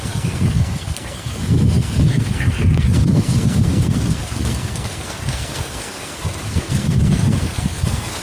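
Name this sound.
wind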